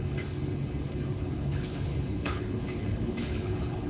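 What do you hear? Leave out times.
Metal hibachi spatula clinking and scraping against a steel teppanyaki griddle a handful of times as vegetables are pushed and chopped, over a steady low rumble.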